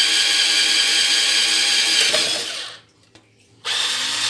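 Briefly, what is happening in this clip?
Black+Decker BDCD8 7.2V cordless drill driver, a single-speed tool, running at full speed to drill holes through a strip of wood. It runs in on-off bursts with a steady motor whine.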